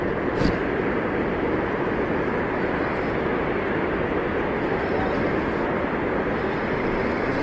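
Steady rushing noise of water pouring through the dam's spillway gates, mixed with wind on the microphone. A sharp knock near the end.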